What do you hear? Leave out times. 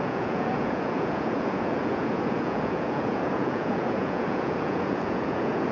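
Rain-swollen mountain stream and waterfall in flood, rushing steadily over rocks across the road.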